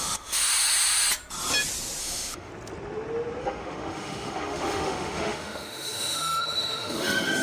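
Tram running on its rails with the wheels squealing. A loud hiss about half a second in lasts about a second, and a high, steady squeal sets in near the end.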